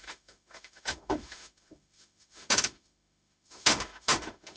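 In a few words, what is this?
knocks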